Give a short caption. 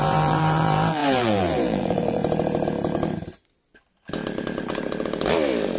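Chainsaw running at high revs while cutting wood, its pitch dipping and recovering again and again under load.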